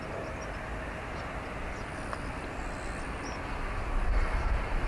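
Airbus A350-900 airliner taxiing: a steady run of engine and rolling noise, with uneven low rumbling thumps that build from about four seconds in.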